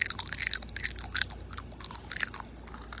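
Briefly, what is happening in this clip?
Close-up crunchy chewing: a snack being bitten and chewed right by the phone's microphone, in quick irregular crunches with a couple of short pauses.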